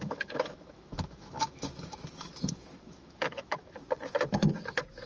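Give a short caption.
Plastic overhead console of a 2011 Nissan Leaf being handled and pushed back into the headliner: irregular clicks, knocks and rattles of plastic trim.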